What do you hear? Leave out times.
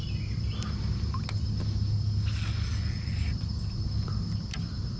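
Outdoor ambience on a kayak.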